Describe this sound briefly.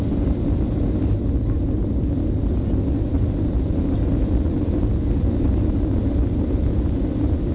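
Boeing 737-800's CFM56-7B turbofan engines heard from inside the cabin, spooling up for take-off.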